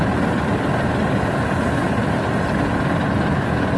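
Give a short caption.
An engine running steadily.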